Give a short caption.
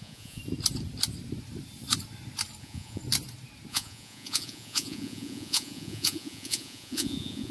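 Long-handled hedge shears snipping through a conifer shrub's foliage.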